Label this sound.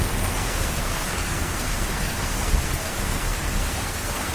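thunderstorm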